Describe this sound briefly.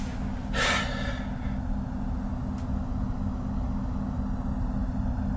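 Steady hiss of pink noise with a slow swirling sweep in its tone, over a low steady hum, growing slightly louder.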